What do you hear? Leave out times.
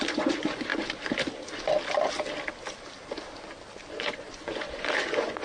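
Puppies eating from a bowl: a steady run of irregular wet clicks and crackles from lapping and chewing, along with a plastic scoop dipping into a bucket.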